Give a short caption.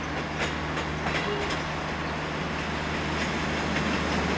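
Passenger multiple-unit train approaching and passing.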